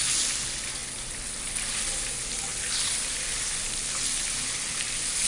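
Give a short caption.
Margarine sizzling and bubbling as it melts into hot caramel in a pan, stirred in with a silicone spatula.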